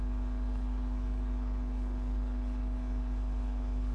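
Steady electrical mains hum and buzz, one unchanging low drone with a stack of higher overtones, with no other sound.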